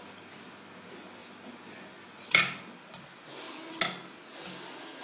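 Knife blade being stroked back and forth on a whetstone, with a steady faint rasp, and two sharp metallic clinks about a second and a half apart midway through.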